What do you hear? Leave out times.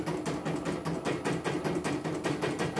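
CNY portable embroidery machine stitching in a fast, even rhythm of needle strokes while its hoop carries the fabric, on a test run after its power supply was replaced.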